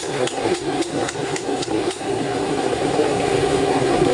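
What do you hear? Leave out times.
A hand sledge hammer strikes a red-hot leaf spring on a block anvil.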